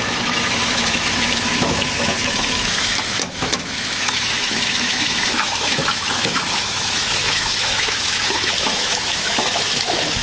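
Tap water gushing steadily into a stainless-steel sink of blanched soybean sprouts, splashing as a hand churns the sprouts to rinse them, with a brief break about three seconds in.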